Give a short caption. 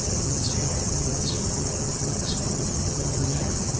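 Insects singing in a steady high, hissing drone.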